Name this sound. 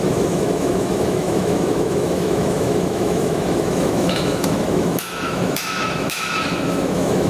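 blacksmith hammering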